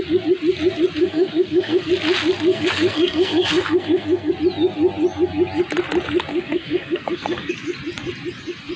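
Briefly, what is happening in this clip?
A buttonquail's low booming call: one long, even run of fast low hoots that swells in loudness.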